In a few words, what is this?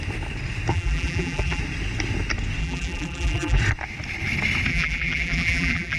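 wind noise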